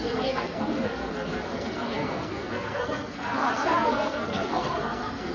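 Crowd chatter: many people talking at once in a crowded room, with one nearer voice rising above the babble about halfway through.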